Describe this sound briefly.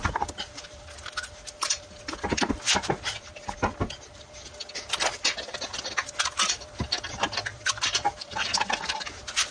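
Irregular metallic clinks, jingles and knocks of a car wheel and its lug nuts being handled and fitted onto the hub.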